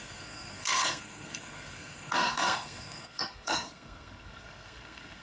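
Utensil scraping and knocking against a steel kadai while stirring chunks of meat and potato: about seven sharp clanks and scrapes in quick bursts, ending about three and a half seconds in.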